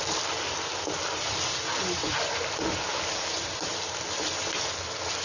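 Diced chicken sizzling in hot oil in a non-stick wok while it is stirred with a plastic spatula. A steady frying hiss runs throughout, with a few sharp clicks as the spatula knocks against the pan.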